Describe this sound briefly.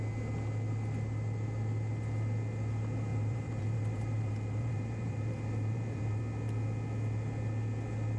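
McDonnell Douglas MD-88 jet heard from inside the rear cabin while taxiing, its two rear-mounted Pratt & Whitney JT8D turbofans running at low power. It is a steady, loud, low hum with a thin, even whine above it.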